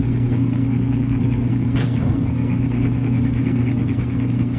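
Red colored pencil scratching on drawing paper in quick back-and-forth shading strokes, over a steady low hum. There is a sharper scrape about two seconds in and another near the end.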